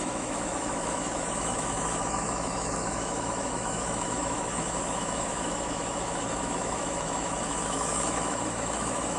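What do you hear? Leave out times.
JCB 3DX backhoe loader's diesel engine running steadily while its backhoe arm digs and loads soil. The engine note shifts slightly a couple of times.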